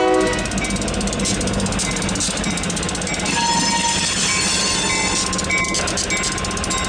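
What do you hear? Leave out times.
EMD GP38-2 diesel-electric locomotive moving slowly, its two-stroke engine running with a steady drone.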